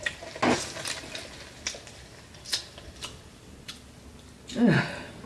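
Close-miked mouth sounds of a person eating and sipping a drink through a straw: faint scattered wet clicks and smacks, the loudest about half a second in. About four and a half seconds in comes a short vocal sound that falls in pitch.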